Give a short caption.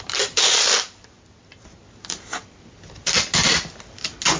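Parcel packing.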